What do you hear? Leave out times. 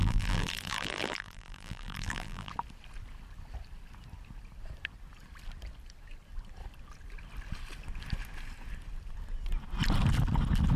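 Water sloshing and splashing around a labrador wading in a pond, heard through a camera strapped to the dog.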